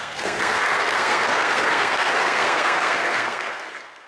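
Audience applauding, swelling within the first second, holding steady, then fading out near the end.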